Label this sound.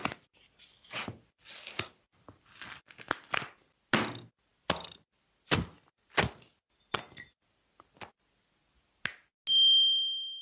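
sneaker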